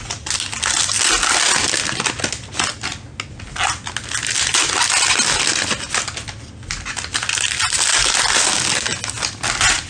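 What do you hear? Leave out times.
Foil trading-card pack wrappers being torn open and crinkled by hand, in repeated bouts of crinkling and tearing with short pauses between.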